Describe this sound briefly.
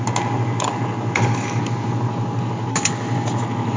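Computer keyboard keystrokes and mouse clicks: about ten scattered sharp taps at irregular intervals, over a steady low hum.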